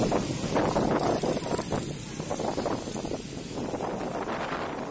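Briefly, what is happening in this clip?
Passenger train running away down the track, its wheels rumbling and clattering on the rails.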